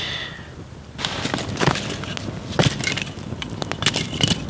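Split firewood being laid onto a burning campfire: a run of sharp wooden knocks and clatters, the loudest about one and a half and two and a half seconds in.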